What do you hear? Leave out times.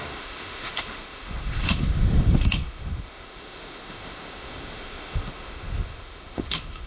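Knife cutting raw potatoes on a wooden cutting board: a handful of sharp, irregularly spaced taps of the blade on the board.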